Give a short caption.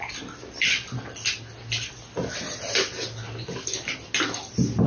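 Close-up eating sounds of rice and chicken curry eaten by hand: wet chewing and mouth smacks mixed with fingers squishing rice on steel plates, an irregular string of short clicks and squelches.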